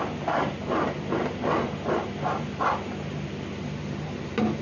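Metal palette knife scraping over frosting on a cake, short strokes about three a second that stop about three seconds in. A single sharp knock comes near the end, over a low steady hum.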